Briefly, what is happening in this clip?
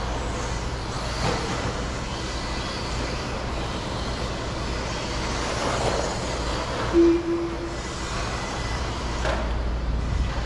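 Radio-controlled stadium trucks racing on an indoor dirt track: a steady rumble with sharp knocks scattered through it as the trucks land and strike the track, and a few short beeps.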